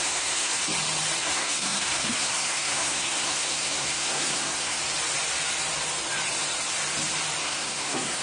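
Ginger-garlic paste sizzling in deep hot oil in a steel kadai, a steady hiss that eases off slightly, as it fries to cook off its raw smell. A few light taps of the steel skimmer stirring it against the pan.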